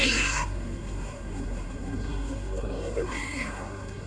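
Cat meowing twice: one meow right at the start and another a little over three seconds in, with a shorter, lower call just before the second. A steady low hum runs underneath.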